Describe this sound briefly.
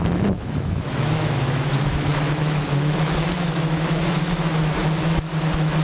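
The six motors and propellers of a DJI F550 hexacopter droning steadily, heard from its onboard camera, with wind buffeting the microphone and a thin high whine above.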